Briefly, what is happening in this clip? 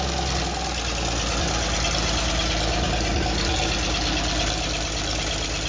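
Freshly rebuilt Chevrolet 235 inline-six running on an engine stand.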